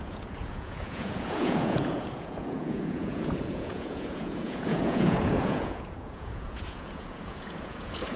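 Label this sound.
waves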